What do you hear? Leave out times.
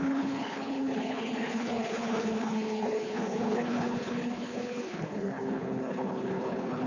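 A field of four-cylinder dirt-track race cars running around the oval, their engines rising and falling in pitch as they accelerate down the straights and lift for the turns.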